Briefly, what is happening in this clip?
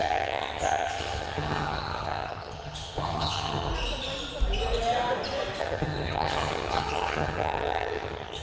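Basketball game in a gym: a ball bouncing on the court with repeated short thuds, amid indistinct shouts and chatter from players and onlookers, echoing in a large hall.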